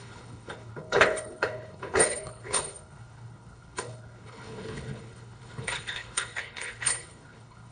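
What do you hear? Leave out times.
Steel bolt and spacer clinking and scraping against the steel pin holes of a backhoe thumb and a hydraulic cylinder's rod connector as the bolt is worked through by hand.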